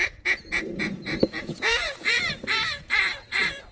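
Duck call blown in a quick, even series of loud quacks, about two to three a second, calling a passing flock back to the decoys. A single sharp click about one and a half seconds in.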